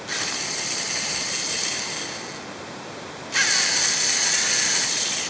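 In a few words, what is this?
toy motor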